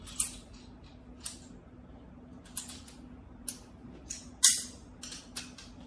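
Irregular sharp clicks and taps of hard plastic and metal parts being handled during assembly of a slingshot rifle's grip and stock, with a hex key working in a stock fitting. About eight clicks, with one much louder knock nearly four and a half seconds in.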